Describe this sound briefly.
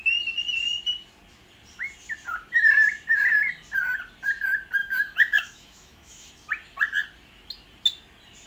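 Cockatiel singing: a run of short whistled phrases that glide up and down in pitch, broken by brief pauses.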